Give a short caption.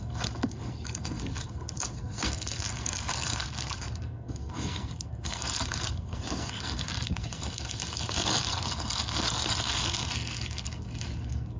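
Plastic shrink wrap being torn and peeled off a boxed product, crinkling and crackling.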